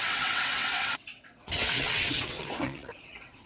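Handheld shower head spraying water into a glass jar in a bathtub, cutting off suddenly about a second in. Shortly after comes a loud splash of water sloshing and pouring out as the jar is tipped and emptied, then it fades to faint sounds.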